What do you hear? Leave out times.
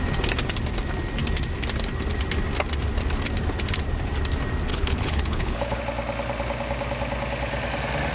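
Heavy hail and rain rattling on an off-road vehicle's roof and windscreen as it drives, a dense patter of hits over the low rumble of the engine and tyres.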